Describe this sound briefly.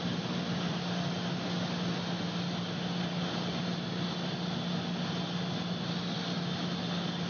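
Cabin noise of a Beechcraft A36 Bonanza on final approach: the six-cylinder engine and propeller drone steadily.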